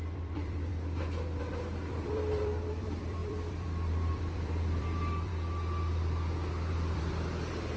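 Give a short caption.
Diesel-hauled passenger coaches rolling along a station platform: a steady low rumble with a few sharp wheel clicks over rail joints and faint wheel squeal at times.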